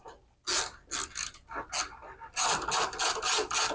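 Socket ratchet clicking as it is worked back and forth on an 11 mm fastener to break it loose. A few separate clicks come first, then from just past halfway a fast, even run of about five clicks a second.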